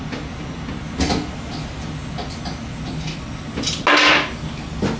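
Scattered metallic clicks and ticks of a valve spring compressor and valve spring parts being worked on a cylinder head, with one loud clack about four seconds in.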